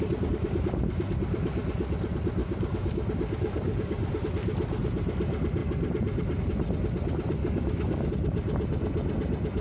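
Small fishing boat's engine running steadily with a fast, even throb as the boat moves through choppy water.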